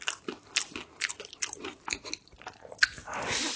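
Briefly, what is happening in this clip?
Close-miked mukbang eating sounds: a person biting into and chewing chocolate-decorated cake.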